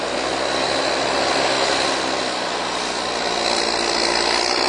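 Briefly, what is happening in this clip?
Massey Ferguson 8480 tractor's six-cylinder diesel working on a silage clamp, its engine note rising and falling as it drives up and back over the heap of chopped grass.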